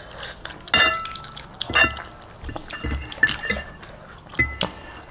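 Metal forks clinking against ceramic dinner plates while noodles are eaten: a handful of sharp, ringing clinks a second or so apart, the loudest about half a second in.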